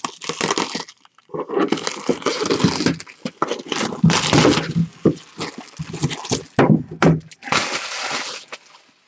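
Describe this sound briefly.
Cellophane shrink-wrap being torn and crumpled off a cardboard box: an irregular run of crinkles and sharp crackles, with longer dense rustling stretches and a few knocks of the box as it is handled.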